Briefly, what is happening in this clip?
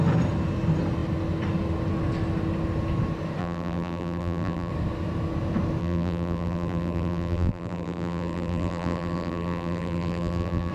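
Steady low drone of a large engine running, with a constant hum over it.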